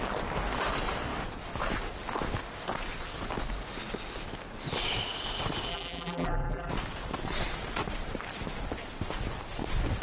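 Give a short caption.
Footsteps of hikers walking on a dirt and gravel trail, a run of irregular scuffs and crunches.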